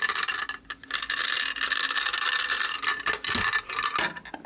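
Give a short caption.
Small plastic toy cases handled and opened by hand, with clicks, scrapes and rustles of plastic and the rattle of loose square glitter.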